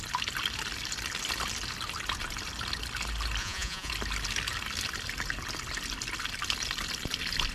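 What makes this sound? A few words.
stream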